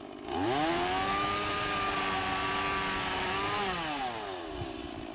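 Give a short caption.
Stihl two-stroke chainsaw idling.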